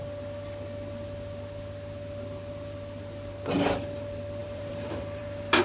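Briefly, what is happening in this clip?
MIG welder laying short tack welds on sheet steel, a brief crackling burst each time.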